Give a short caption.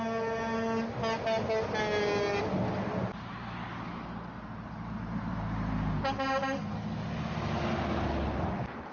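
Semi-truck air horn.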